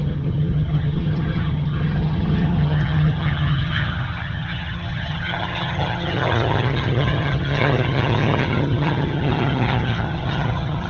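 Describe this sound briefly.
Single-engine high-wing Cessna at full takeoff power: the piston engine and propeller drone steadily as it rolls, lifts off and climbs away.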